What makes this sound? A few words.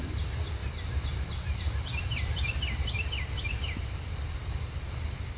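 bird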